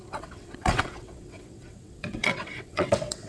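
Cardboard box end flap being pried and pulled open by hand: scattered clicks and scrapes of the cardboard, with a sharper knock about a second in and a cluster of clicks near the end.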